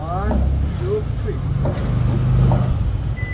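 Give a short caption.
Voices talking and exclaiming briefly over a continuous low rumble.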